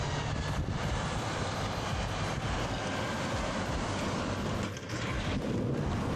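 Car driven at speed along a test track into a roadside post in a staged crash, heard as a loud, steady rushing noise with a brief dip about four and a half seconds in. No sharp impact stands out.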